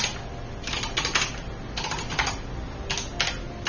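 Computer keyboard being typed on in irregular short runs of key clicks.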